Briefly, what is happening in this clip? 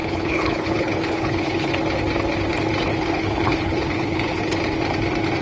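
Steady low hum of a pot of thick curry boiling on a stove, with faint scattered clicks.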